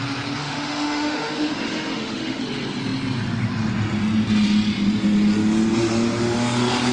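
A pack of mini trucks racing, several engines running together. About halfway through, the engines rise in pitch and grow louder as the pack accelerates out of the turn toward the fence.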